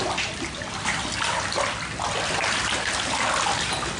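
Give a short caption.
Water splashing and sloshing as a crowd of crocodiles swim and jostle in a farm pool.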